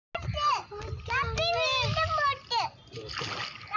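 Children's high voices chattering excitedly, with an oar splashing in the river water shortly before the end.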